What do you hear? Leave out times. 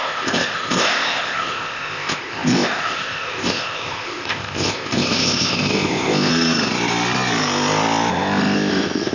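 Two-stroke dirt bike engine, a Kawasaki KX500, revving up and down again and again, its pitch climbing and falling in repeated sweeps with sharp blips.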